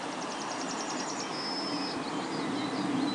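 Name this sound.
bird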